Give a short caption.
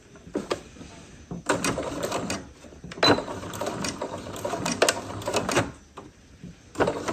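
Electric sewing machine stitching a row of shirring with elastic thread wound on the bobbin.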